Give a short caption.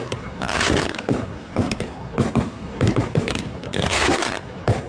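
Aerial consumer fireworks bursting overhead: sharp bangs, many in quick clusters of two to four, alternating with stretches of dense crackling hiss from crackling stars.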